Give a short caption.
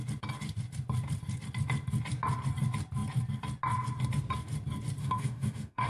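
Stone pestle grinding spice paste in a stone mortar (Indonesian cobek and ulekan): continuous scraping and rubbing, stone on stone.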